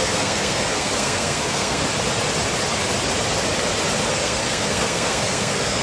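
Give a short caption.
Small waterfall in a rocky stream, white water rushing and splashing steadily over the boulders.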